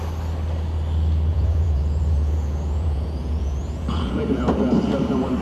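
Electric RC racing cars running on the track: faint high-pitched motor whines that rise and fall in pitch as they pass, over a steady low rumble.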